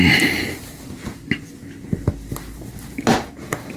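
Vinyl mast support loop being pulled hard down over a bamboo kite frame's cross support: a few small ticks, then one sharp snap about three seconds in as the fitting falls into place.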